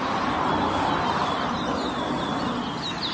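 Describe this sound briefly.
Caged towa-towa seed finches singing in a singing race.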